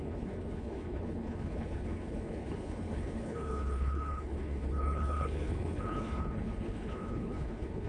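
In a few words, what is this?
motor grader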